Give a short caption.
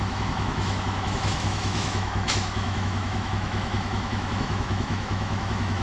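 Electric arc welding on the steel saddle-stay frame of a motorcycle: a steady crackle and sizzle of the arc over a low electrical hum, tacking the frame in place for a fit check.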